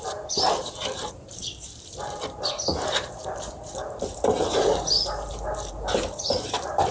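Wooden spatula scraping and knocking against a coated frying pan as sticky instant noodles are stirred through their sauce, in irregular strokes.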